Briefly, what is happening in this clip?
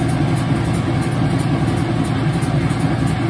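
Whirlpool top-load washing machine running with a steady, even hum through a wash cycle.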